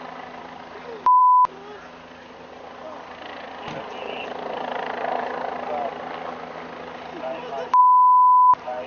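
Two steady censoring bleeps: a short one about a second in and a longer one, close to a second, near the end, each blanking out all other sound. Between them, faint voices over outdoor background noise.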